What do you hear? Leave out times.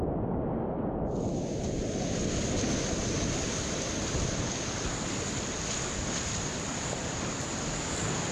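Whitewater rapids rushing and crashing close around a kayak.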